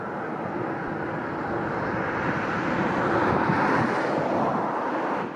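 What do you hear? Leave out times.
A vehicle passing by.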